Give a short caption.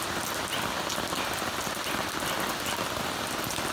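Steady rain falling on a broad banana leaf and the surrounding plants: an even hiss dotted with many sharp ticks of individual drops striking.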